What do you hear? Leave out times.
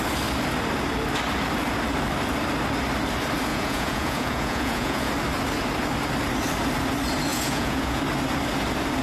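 Busan Metro subway train running: a steady, loud rumble with rail and wheel noise.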